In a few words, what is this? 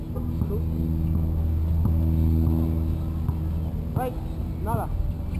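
basketball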